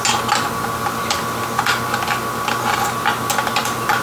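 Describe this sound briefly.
Irregular light clicks and taps of cables and small metal parts being handled while fitting a telescope focuser.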